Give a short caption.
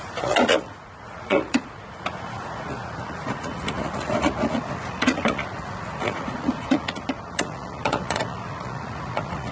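Brake booster being pushed and wrestled into place against the firewall of a 1999 Nissan Pathfinder: scattered knocks and clunks as the metal booster is forced into position, over a steady low hum.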